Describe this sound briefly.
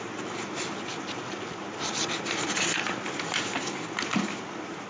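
Pages of a paperback prayer book being turned by hand: soft paper rustling with a few sharp flicks of the pages.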